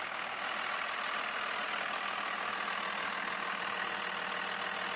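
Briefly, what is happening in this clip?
Cummins 5.9-litre turbo-diesel straight-six of a 1999 Dodge Ram 3500 idling steadily, hood open.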